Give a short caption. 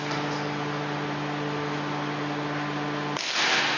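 Shots from a CZ 455 bolt-action .22LR rifle.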